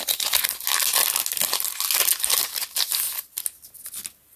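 Foil wrapper of an Upper Deck MVP hockey card pack being torn open and crinkled: a dense run of crackling and ripping for about three and a half seconds, then a few faint rustles as it dies away.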